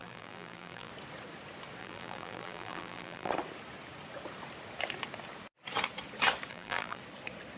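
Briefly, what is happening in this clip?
Water trickling.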